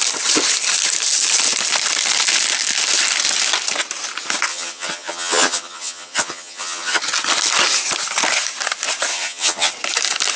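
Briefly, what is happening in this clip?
Plastic packaging being torn open and handled.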